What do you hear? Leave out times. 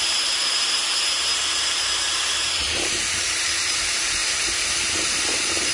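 Electric drill spinning a paint-mixing paddle in a can of varnish, mixing in wood stain.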